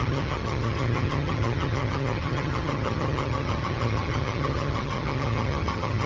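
Golden retriever panting rhythmically with her mouth open, over a steady low hum.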